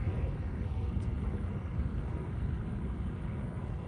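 Cessna Citation's twin jet engines at climb power as the jet departs, a deep steady rumble that slowly fades as it climbs away.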